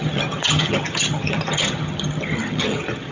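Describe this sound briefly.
A person eating by hand and chewing close to the microphone.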